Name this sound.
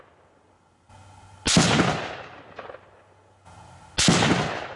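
rifle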